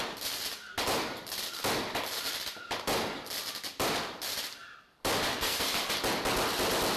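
Fireworks going off: loud bangs about once a second, each trailing into crackling, then after a brief lull a dense, continuous run of crackling bursts.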